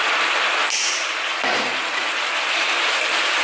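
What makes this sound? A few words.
frying food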